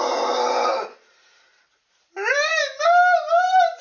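A man's harsh, raspy metalcore-style scream, unaccompanied, lasting about a second and cutting off. After a short pause his voice comes back high and wavering, in a mock sung wail.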